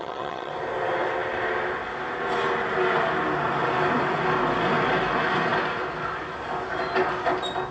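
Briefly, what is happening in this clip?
A motor vehicle's engine approaching along a road.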